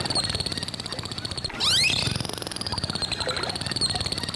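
Dolphins whistling underwater over a rapid train of clicks: a high, wavering whistle is held throughout, and a quick rising whistle comes in louder about two seconds in.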